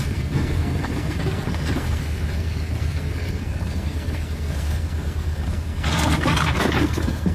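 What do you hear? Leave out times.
Diesel engine of a backhoe loader running steadily as its rear bucket tips stone blocks into a tractor trolley.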